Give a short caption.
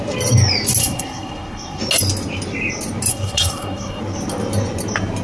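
Scattered light clicks and knocks of a small plastic mixer-grinder jar being handled.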